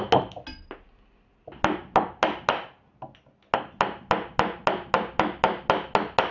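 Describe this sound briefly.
Hand tools cutting and scraping a wooden block.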